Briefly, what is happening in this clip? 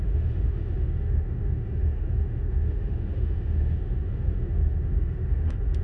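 Car driving, heard from inside the cabin: a steady low rumble of engine and road noise.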